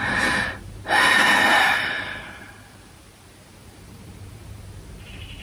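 A woman breathes in, then lets out a long sigh about a second in that trails away over a second or so.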